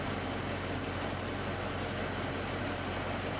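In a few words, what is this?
engine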